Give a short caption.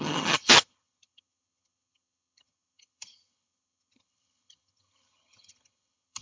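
Sparse faint clicks from a computer mouse and keyboard while spreadsheet formulas are entered.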